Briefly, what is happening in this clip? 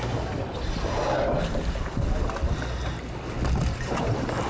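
Steady low drone of a fishing boat's machinery, with wind on the microphone.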